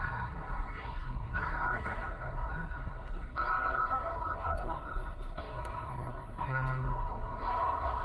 Wai Tan, Huangpu District - walk
Many tourists coming and going, The Bund (Wai Tan), Ship in the river, Binaural recording, Zoom H6+ Soundman OKM II
25 November 2013, 14:00